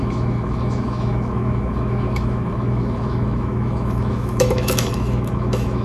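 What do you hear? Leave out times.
A steady low hum.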